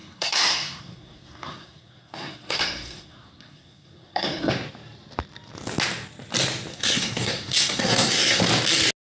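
Plastic pull-cord mini chopper. A few scattered plastic knocks and clicks come first as it is put together. From about five and a half seconds in, the cord is pulled in quick strokes, about two a second, and the blades whir through tomato pieces in the plastic bowl until the sound cuts off suddenly near the end.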